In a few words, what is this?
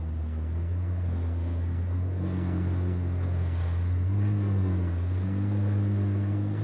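jet ski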